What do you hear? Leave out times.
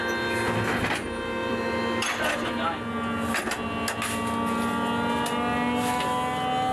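Crew compartment of an M109A6 Paladin self-propelled howitzer: a steady mechanical hum from the running vehicle, with scattered metal clanks and knocks, and voices over it.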